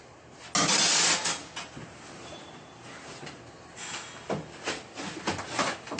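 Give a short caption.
Knocks and clunks against a Sportspal aluminum canoe hull.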